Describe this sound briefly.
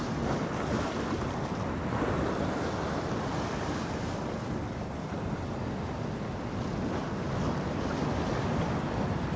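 Atlantic surf washing in and wind buffeting the microphone: a steady rush of sea and wind noise.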